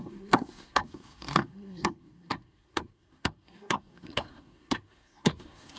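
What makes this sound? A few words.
hatchet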